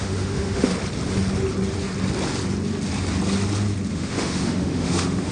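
A small boat's motor running steadily while the boat moves over the sea, with water splashing against the hull and wind on the microphone.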